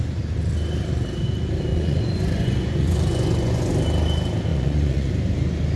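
Steady low rumble of a running engine. A few faint, short, high thin whistles come in the middle.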